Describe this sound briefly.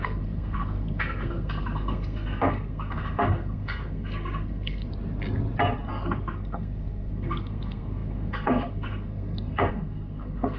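Wooden spatula scraping saucy stir-fried noodles out of a nonstick frying pan into a ceramic bowl, with soft wet scraping throughout and about six sharp knocks of utensil and pan against the dishes.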